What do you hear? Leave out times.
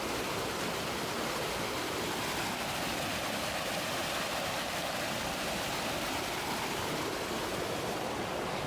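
Shallow creek water flowing steadily over a sandy, stony bed, an even rush of running water.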